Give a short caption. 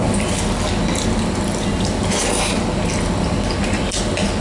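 Eating by hand: scattered wet clicks and squishes of fingers mixing rice with mashed potato and masoor dal on a steel plate, with the wet smacks of chewing.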